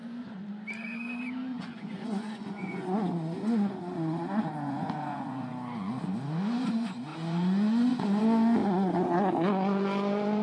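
Rally car engine revving hard through gear changes and lifts as the car comes along the stage, getting louder and loudest about eight and a half seconds in as it passes.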